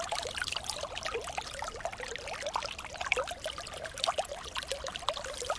old river bed, drava, melje, maribor - small stream spring poema, through stones